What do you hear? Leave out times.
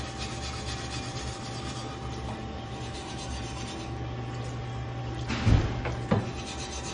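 Scrubbing a greasy LS engine part by hand in a solvent parts-washer tank: a steady rubbing over a low hum. A few sharp knocks break in.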